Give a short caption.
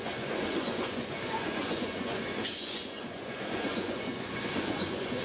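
Aluminum coal gondolas of a BNSF coal train rolling past close by: a steady rumble of steel wheels on rail with rhythmic clacking as the trucks cross rail joints. A faint steady high squeal of wheels runs underneath, and a few sharp clicks stand out.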